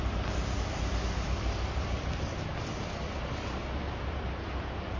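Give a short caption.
Hyundai i20 N's 1.6-litre turbocharged four-cylinder engine and exhaust heard from behind the car as it pulls away slowly.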